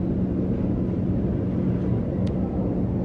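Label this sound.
machine hum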